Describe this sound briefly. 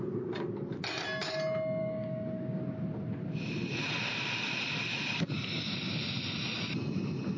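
Cooking on a tabletop gas stove: the burner runs under a frying pan of hot oil, with sizzling and hissing in stretches.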